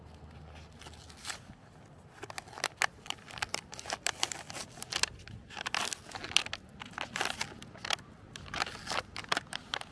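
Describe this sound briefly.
Plastic sandwich packaging being torn open and crinkled.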